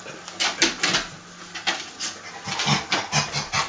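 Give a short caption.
Labrador panting, in short, irregular breaths.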